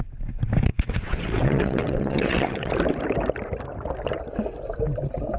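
Wind rumble and knocks on an action camera's microphone as a rope-swinger swings out over a river, then a plunge into the water about a second in. It is followed by loud churning, bubbling water heard underwater, thinning into a gurgle.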